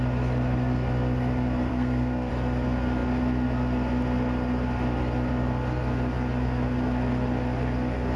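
Motorboat engine running steadily under way, a constant low drone with the rush of water along the hull.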